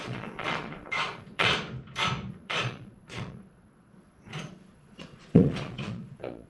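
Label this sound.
knocking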